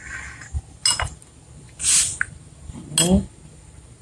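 A metal spoon clinking twice against a bowl, once about a second in and again near the end, as it scoops soft agar-agar pudding in syrup.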